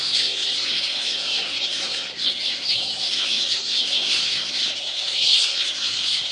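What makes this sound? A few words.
birds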